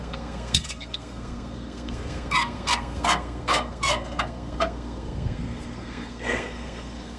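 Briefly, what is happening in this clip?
Garden hose water spraying inside a stainless-steel tank, washing residue off its walls.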